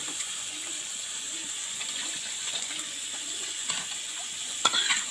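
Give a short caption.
Wax gourd pieces sizzling in spiced oil in a metal pan, with a spatula stirring and scraping against the pan.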